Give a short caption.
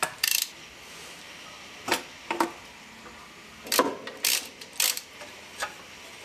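About ten sharp metallic clicks and clinks at irregular intervals: a ratcheting spanner, nuts and the manifold being worked off a car engine by hand.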